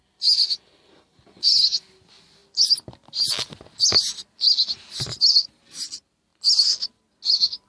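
Hand-reared nestling birds begging for food: about a dozen short, high, rasping calls in quick succession. A few soft knocks come near the middle.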